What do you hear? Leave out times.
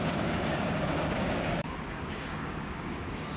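A freight train of PCA cement tank wagons rolling past close by, its wheels clattering steadily over the track.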